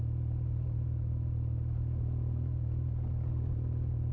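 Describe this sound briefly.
BMW R1200GS boxer-twin engine running steadily as the motorcycle rides along a gravel track, with a rush of wind and small rattles.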